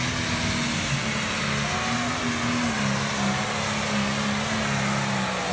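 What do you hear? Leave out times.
Light pro stock pulling tractor's turbocharged diesel engine at full throttle down the track.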